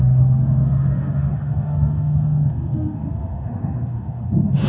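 A vehicle engine idling with a low, steady hum. Near the end a short, loud hiss cuts across it.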